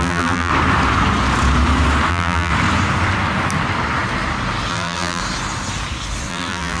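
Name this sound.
car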